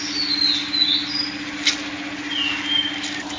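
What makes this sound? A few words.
bird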